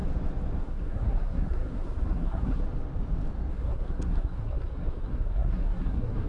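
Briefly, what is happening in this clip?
Vehicle driving at highway speed, heard from the vehicle itself: a steady, loud low rumble of engine, tyre and wind noise.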